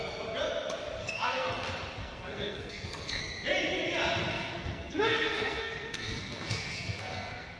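Badminton rally: sharp racket-on-shuttlecock hits about every second or so, with court shoes squeaking in short high-pitched chirps on the indoor court floor.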